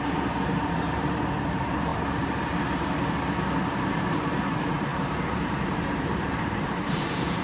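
Diesel engine of an FDNY fire engine idling steadily in the firehouse bay. Near the end comes a loud burst of air hiss, lasting under a second, as the air brake is set.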